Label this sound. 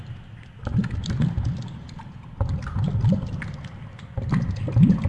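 ambience, water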